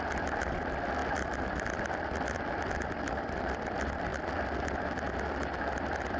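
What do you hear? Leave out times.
Mountain bikes rolling along a gravel path, heard from a camera on a moving bike: a steady rush of wind and tyre noise with a constant fine crackle of gravel.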